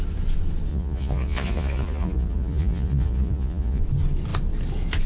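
Trading cards being handled and dealt onto a stack on a mat: faint slides of card stock and a few light, irregular clicks as cards are set down.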